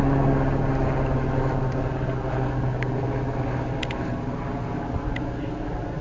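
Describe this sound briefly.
Helicopter flying overhead.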